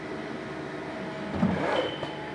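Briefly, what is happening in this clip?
CNC machine and its pneumatic rod auto loader running: a steady machine hum with scattered clicks and clunks of the loader's mechanism and brief high chirps now and then.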